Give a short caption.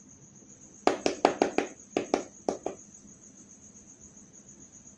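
A cricket chirring steadily and faintly in the background.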